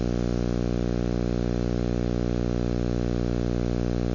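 A steady electrical hum with many evenly spaced overtones and an even, unchanging level.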